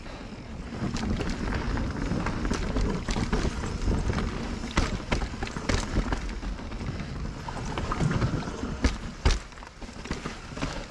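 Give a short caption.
Norco Sight full-suspension mountain bike riding down a rooty dirt and rock trail: tyres rolling and crunching over the ground, with frequent rattles and knocks from the bike over roots and rocks and a steady low rumble.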